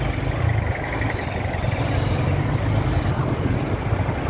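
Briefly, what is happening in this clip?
Motorcycle engine running as it rides slowly past queued traffic, mixed with the steady noise of the surrounding vehicles in a continuous low rumble.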